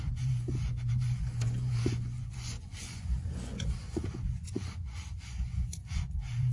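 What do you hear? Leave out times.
Soft, irregular rustling and scratching in shredded paper bedding, over a steady low hum.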